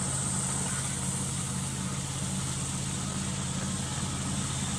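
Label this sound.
ice saw engine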